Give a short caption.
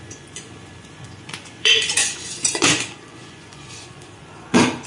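Three sharp metal clanks of kitchen utensils, each with a short ring.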